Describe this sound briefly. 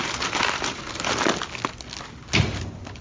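Plastic zip-top bag crinkling and rustling as it is handled.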